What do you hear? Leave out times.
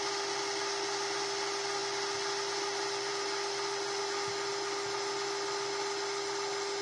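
Home-built PIC-controlled stepper-motor coil winder running at a steady speed, winding fine enamelled copper wire onto a bobbin. It makes a steady mechanical whine with one clear constant tone over an even hiss.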